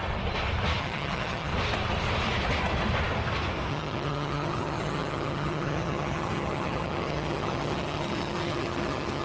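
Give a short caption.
Freight train rolling steadily, its wheels clicking over the rail joints.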